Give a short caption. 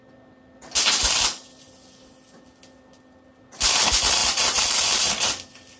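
Electric arc welding on a steel bracket, crackling in two short runs.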